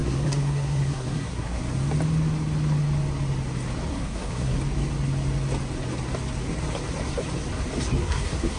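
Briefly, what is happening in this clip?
Off-road Jeep driving slowly through a shallow rocky creek, with the engine note changing and water swishing and splashing around the tyres.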